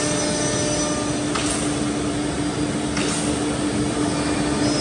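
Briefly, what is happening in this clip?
Holztek HT-R4D four-head CNC router line running.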